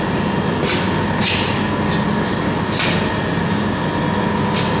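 Steady machine-room hum with a few faint steady tones, broken by four short hisses, one about a second in, one at a second and a half, a sharper one about three seconds in, and a last one near the end.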